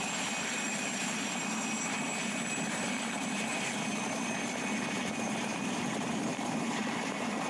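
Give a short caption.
Mil Mi-2 helicopter's twin turboshaft engines and main rotor running steadily as it lifts off and hovers.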